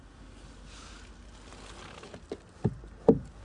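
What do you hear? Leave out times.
Rustling and handling noise as a person shifts about on a car's rear seat.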